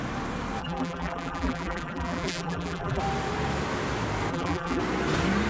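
Steady background ambience with one sharp click about two and a half seconds in, and a low pitched hum that swells near the end.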